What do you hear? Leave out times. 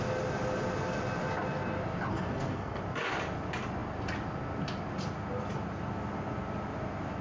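MTR M-Train door-closing sequence heard from inside the car.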